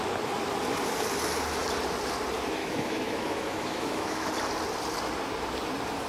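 Passenger boat's engine running with a steady hum as it motors away, mixed with the wash of its wake on the water.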